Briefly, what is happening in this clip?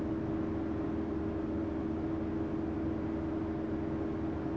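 Steady, unchanging mechanical hum with a strong low tone over a soft hiss.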